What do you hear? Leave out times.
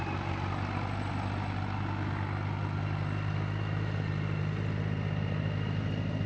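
Rice combine harvester running steadily while cutting and threshing rice: a continuous diesel engine and machinery drone.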